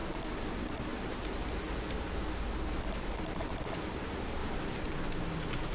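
Computer keyboard keys being typed: two single clicks, then a quick run of about eight keystrokes as a web address is entered, over a steady hiss and low hum.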